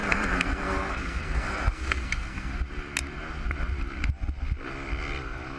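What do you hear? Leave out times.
Motocross dirt bike engine revving, its pitch climbing and dropping again and again as the bike accelerates and backs off through the turns, over a steady wind rumble on the helmet camera's microphone.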